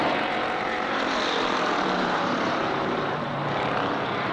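Several stock cars racing around a short oval, their engines running at speed in a steady drone whose pitch shifts as they pass.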